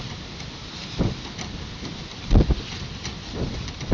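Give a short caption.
Strong gusty wind of about 28 mph buffeting the microphone, with a steady hiss of rain and many small raindrop ticks. A few heavy low thumps from gusts.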